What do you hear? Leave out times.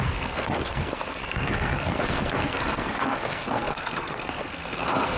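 Mondraker Summum downhill mountain bike riding down a rough dirt trail: tyres on dirt and roots, with frequent knocks and rattles from the bike over the bumps and wind buffeting the camera microphone.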